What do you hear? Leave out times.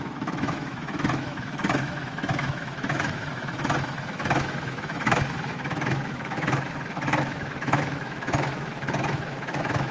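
Deutz-Fahr D 7807 C tractor's air-cooled diesel engine running as the tractor drives slowly around.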